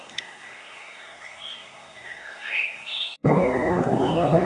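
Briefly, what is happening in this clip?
Small songbird giving short, high chirps.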